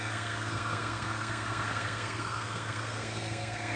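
Polaris Indy 500 snowmobile's two-stroke twin engine idling steadily, a constant low hum.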